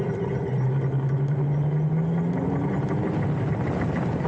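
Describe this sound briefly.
Huck Cycles Stinger electric motorbike riding.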